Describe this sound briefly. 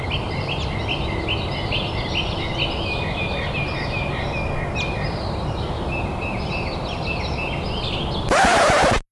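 Morning bird ambience: small birds chirping in quick, repeated notes over a steady outdoor hiss. It ends near the close with a loud, brief burst of sound.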